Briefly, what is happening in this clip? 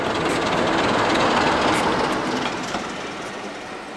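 A train passes.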